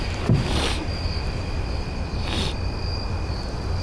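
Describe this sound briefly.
Crickets chirping steadily in a night-time ambience.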